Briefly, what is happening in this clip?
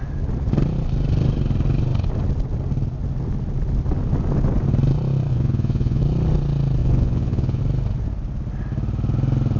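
Off-road dirt bike engine running at low revs over rough rocky ground, its pitch rising and falling as the throttle is worked.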